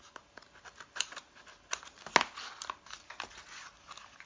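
Teal cardboard mailer box being opened by hand: a run of sharp cardboard crackles, scrapes and tearing as the flaps are pulled free, with the loudest snap about two and a half seconds in.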